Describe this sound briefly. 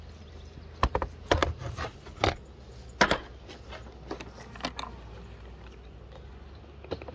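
Wooden beehive equipment being handled: several sharp knocks and clacks of hive boxes and a hive tool.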